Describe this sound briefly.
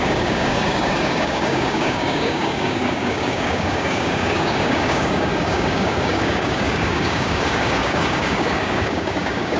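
Freight cars (covered hoppers, tank cars, box cars) rolling past on steel wheels: a loud, steady rumble and clatter of wheels running over the rail.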